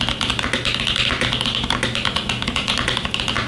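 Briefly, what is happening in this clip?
Continuous typing on a Primus75 mechanical keyboard with lubed Holy Boba tactile franken switches, an aluminium plate with gaskets and GMK ABS keycaps.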